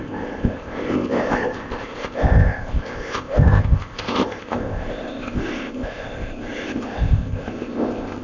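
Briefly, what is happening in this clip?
Jamis Portal mountain bike ridden over rocky singletrack: tyres rolling and crunching over dirt and rock, with frequent knocks and rattles from the bike over the bumps, and wind noise on the microphone.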